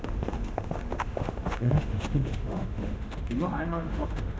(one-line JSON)
{"title": "Berlin: Vermessungspunkt Friedel- / Pflügerstraße - Klangvermessung Kreuzkölln ::: 29.06.2012 ::: 02:21", "date": "2012-06-29 02:21:00", "latitude": "52.49", "longitude": "13.43", "altitude": "40", "timezone": "Europe/Berlin"}